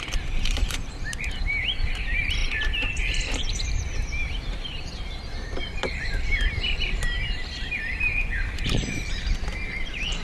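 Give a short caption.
Many small birds chirping and twittering continuously, with a few sharp clicks.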